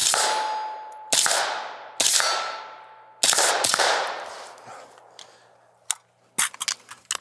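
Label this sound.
rifle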